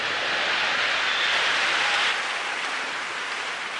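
Crowd noise from a large congregation, a steady, indistinct wash of many people murmuring and praying at once with no single voice standing out, easing off a little after about two seconds.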